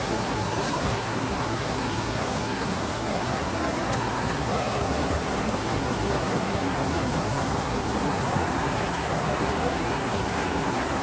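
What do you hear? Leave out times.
Ocean surf washing up the shore: a steady rushing noise.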